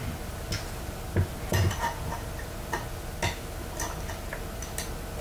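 Several light, irregular clicks and taps, the strongest near two seconds in: a pin punch and the small steel parts of a KSA Cricket .22 bolt-action being handled while pressing down on the trigger spring to free the trigger pin.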